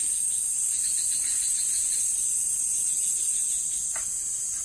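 Steady high-pitched chorus of night insects, an unbroken shrill drone.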